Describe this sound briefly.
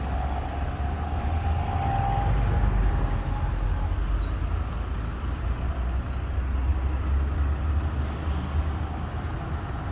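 Road traffic of cars, motorcycles and buses driving across a railway level crossing, with engines running and a steady rumble.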